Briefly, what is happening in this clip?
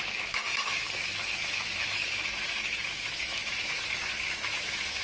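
Hot oil sizzling steadily as silkie black chicken deep-fries in a wok.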